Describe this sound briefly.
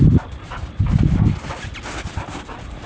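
Yellow Labrador retriever panting as it runs back through snow.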